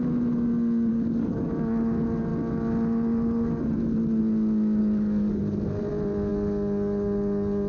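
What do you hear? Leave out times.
Sport motorcycle engine running hard under a rider on twisty roads, its pitch rising and falling smoothly as the revs change.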